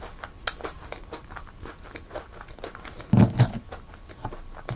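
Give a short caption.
Close-miked crunchy chewing and biting of crisp biscuit snacks such as Pocky-style stick biscuits, a steady run of sharp crunches. A few dull low thumps come in between.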